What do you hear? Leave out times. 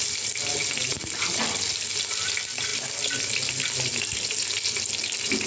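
Sliced onions, shallots and whole spices sizzling in hot coconut oil, with a steady hiss throughout. A wooden spoon stirs them, scraping against the pot now and then.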